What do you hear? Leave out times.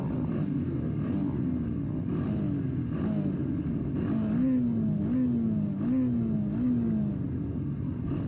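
Mini racing motorcycle engine revved on the starting grid, among other bikes' engines. Its throttle is blipped over and over.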